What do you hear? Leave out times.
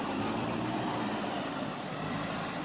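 JCB 3DX backhoe loader's diesel engine running under load as the front bucket digs and pushes through soil, its pitch rising and falling as the operator works the machine.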